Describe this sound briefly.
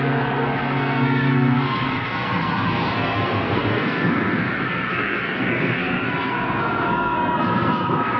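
A film clip's soundtrack.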